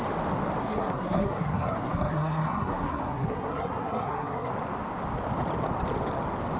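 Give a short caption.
Wind buffeting the microphone.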